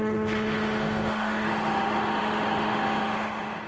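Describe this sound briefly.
Router in a router table running at speed with a steady whine and hum.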